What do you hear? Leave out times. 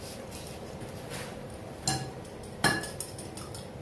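Metal palette knife clinking against a hard container, a handful of sharp clinks.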